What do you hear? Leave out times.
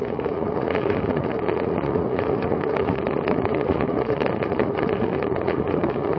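Steady rush of wind over the microphone and tyre noise from a road bicycle riding at about 22 mph, with a constant hum under it and small scattered ticks from the road.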